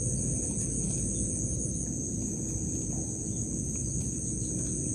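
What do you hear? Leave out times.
A steady, high-pitched chorus of insects, such as crickets, chirring without a break.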